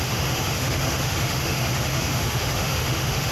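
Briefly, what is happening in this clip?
MSRTC bus's diesel engine running, a steady low rumble.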